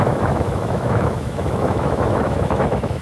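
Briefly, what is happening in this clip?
Wind buffeting the microphone over the low rumble of a motorcycle riding along.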